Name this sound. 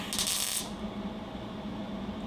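MIG welder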